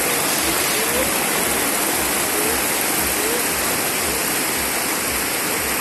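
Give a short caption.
Clear mountain stream rushing over and between boulders.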